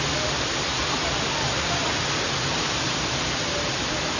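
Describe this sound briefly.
Looking Glass Falls, a waterfall plunging off a rock ledge into its pool, making a steady rushing noise.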